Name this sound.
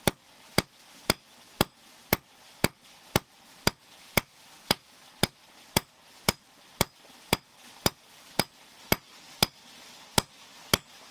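hammer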